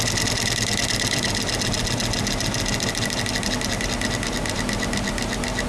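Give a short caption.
Toy steam engine running on air from an aquarium air pump, its exhaust puffing as a fast, even ticking. The ticks gradually slow and get quieter as the engine winds down.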